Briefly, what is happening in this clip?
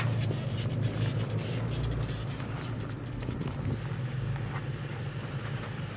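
Pickup truck engine running steadily at low speed while crawling over a rocky trail.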